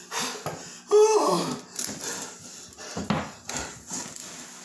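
A young man's wordless cry, drawn out and falling in pitch, about a second in, then a short low grunt a couple of seconds later, with rustling movement between.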